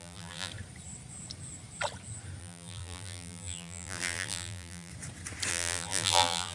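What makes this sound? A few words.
water splashing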